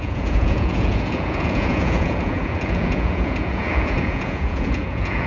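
Shonan Monorail suspended rubber-tyred car running along its track, heard from inside the front cab: a steady low rumble with a hiss over it.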